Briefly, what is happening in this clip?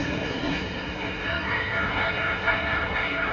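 Coal wagons of a freight train clattering over the level crossing.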